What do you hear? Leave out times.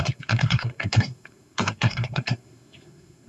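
Typing on a computer keyboard in quick runs of keystrokes.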